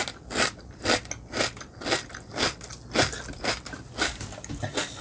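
A person chewing a mouthful of crunchy muesli, mostly puffed rice extrudate crisps in milk, close to the microphone: a steady crunch about twice a second.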